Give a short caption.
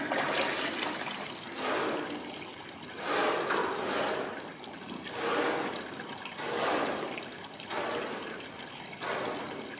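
Young polar bear moving in and drinking from shallow pool water.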